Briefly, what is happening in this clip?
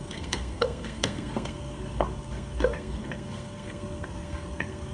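Irregular light taps and knocks of a silicone spatula scraping freshly cut potato sticks out of a clear plastic food-processor bowl onto a plate.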